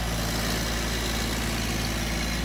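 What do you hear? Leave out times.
Compact tractor's engine running steadily, heard from the driver's seat as a loud, even low hum.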